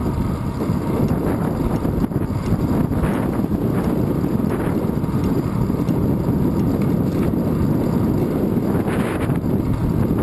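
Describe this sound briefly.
Wind buffeting the microphone of a handlebar-mounted GoPro Hero 2 on a moving bicycle: a steady loud rumble.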